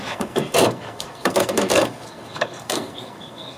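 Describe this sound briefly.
Old window screen being pulled and worked loose by hand from the window frame of a camper shell: a string of irregular scrapes, rustles and clicks.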